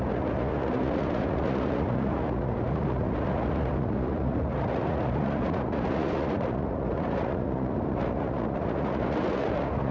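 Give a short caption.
CFMoto NK250 motorcycle's single-cylinder engine running steadily at cruising speed, about 75–80 km/h, under loud, steady wind rush on the microphone.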